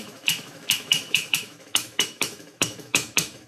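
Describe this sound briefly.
Quick irregular run of light metallic taps and clicks with a slight ring, as a steel dovetail slide and its cap screws are fitted and a hex key is worked.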